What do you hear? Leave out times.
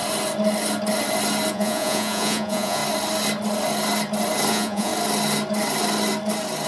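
Wood lathe running with a turning chisel cutting into a spinning wooden vase blank: a steady motor hum under the scraping hiss of the cut.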